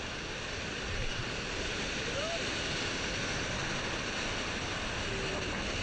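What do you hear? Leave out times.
Whitewater rapids rushing steadily around a paddle raft, slowly growing louder as the raft nears the rapid.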